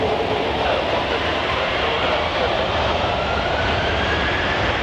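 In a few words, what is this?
jet engine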